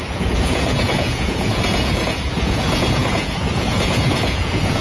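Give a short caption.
JR Freight container train passing close by.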